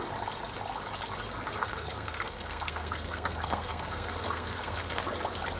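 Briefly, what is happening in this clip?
Water from a garden tap running and splashing into a shallow puddle, a steady trickle with the patter of drops.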